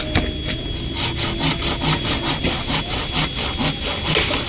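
A long knife sawing back and forth at a green avocado branch, quick strokes about four or five a second. A single sharp crack about four seconds in.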